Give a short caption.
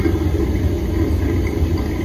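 A steady low hum.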